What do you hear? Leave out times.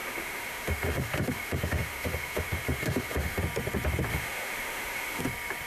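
Computer keyboard being typed on.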